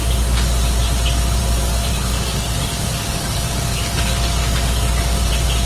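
Pot of frying oil heating on the stove, a steady bubbling, water-like hiss over a low hum. The noise is the sign that the oil has not yet reached frying temperature.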